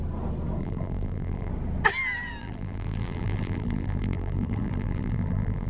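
Car running, a steady low rumble heard from inside the cabin. About two seconds in comes a single sharp click with a short falling squeak.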